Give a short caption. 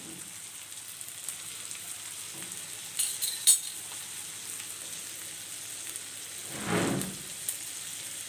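Marinated liver pieces frying in hot oil in an iron kadai: a steady sizzle with scattered clicks and pops.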